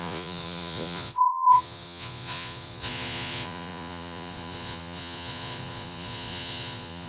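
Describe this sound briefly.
TIG welding arc on mild-steel tubing.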